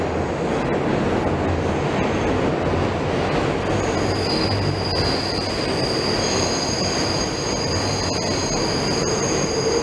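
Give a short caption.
R160B Siemens subway car running at speed, heard from inside the car, with a steady rumble and hum.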